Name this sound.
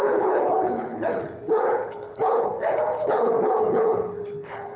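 dog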